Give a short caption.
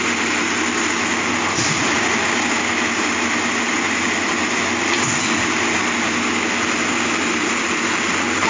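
Diesel engine of a trailer-mounted concrete pump running steadily under load while pumping concrete.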